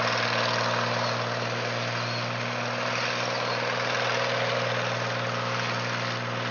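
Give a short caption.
1959 John Deere 95 combine running steadily while harvesting wheat: a constant engine hum under a dense rushing noise from the threshing works and blowing chaff, swelling louder a few times.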